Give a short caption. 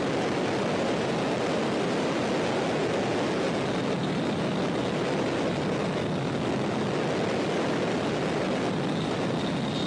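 Aircraft engine drone heard from aboard the aircraft: a steady noise with a few faint steady tones.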